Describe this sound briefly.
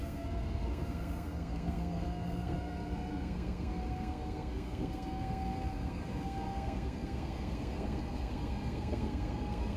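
Odakyu 4000 series electric train's traction motors whining, heard from inside the car over the steady rumble of wheels on rail.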